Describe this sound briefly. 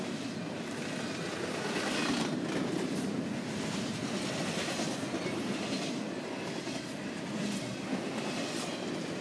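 Double-stack container train rolling past close by: a steady rumble of steel wheels on rail, broken by a string of repeated wheel clacks.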